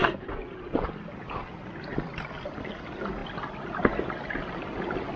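A small mountain meltwater stream trickling faintly over stones, with a few clicks of hiking boots stepping on rocks.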